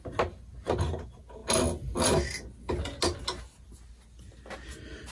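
A square wooden stick being set and clamped in a steel bench vise: a run of clicks, knocks and short scrapes of wood against metal, busiest in the first few seconds, then lighter handling noises.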